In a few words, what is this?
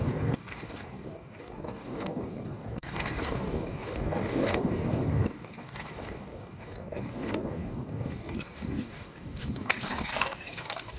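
water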